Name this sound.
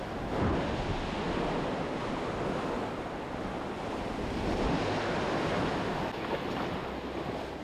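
waves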